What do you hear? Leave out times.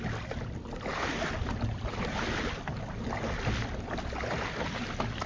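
Wind buffeting the microphone and sea water sloshing against the side of a kayak, rising and falling in swells.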